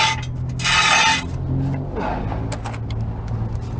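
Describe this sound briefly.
Steel hydraulic floor jack being worked and moved on concrete under a lifted car.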